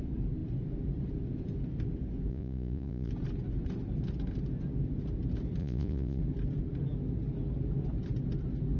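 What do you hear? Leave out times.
Steady cabin roar and hum inside an Airbus A321 airliner in flight, from its jet engines and the airflow over the fuselage.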